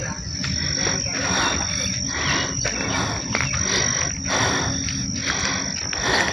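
Insects calling in a summer yard: a steady high-pitched trill under a chorus that pulses evenly, a little more than once a second.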